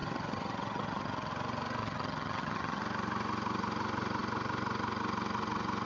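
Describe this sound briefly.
2010 Holden Colorado's 3.0-litre four-cylinder turbo-diesel running at idle, loud and steady with the bonnet open.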